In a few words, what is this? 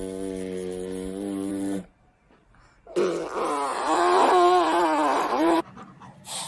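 baby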